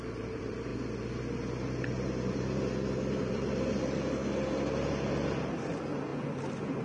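KAMAZ rally truck's diesel engine running steadily as the truck drives toward the microphone on a dirt track, growing louder until about five and a half seconds in, then easing off slightly.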